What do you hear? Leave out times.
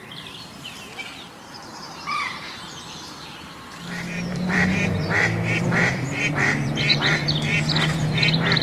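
Waterfowl calling on the water.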